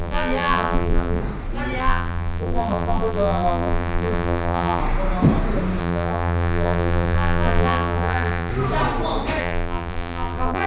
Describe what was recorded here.
In the restaurant, Binaural recording, Zoom H6+ Soundman OKM II